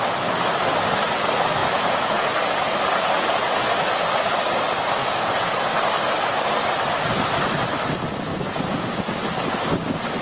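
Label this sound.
stream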